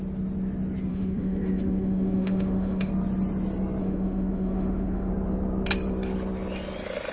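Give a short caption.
A few clinks of a spoon against the mixing bowl over a low steady hum.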